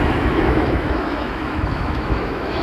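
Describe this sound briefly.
Jet engines of an Airbus A320 airliner on approach to land: a steady rushing drone with a low steady tone, swelling and easing off several times.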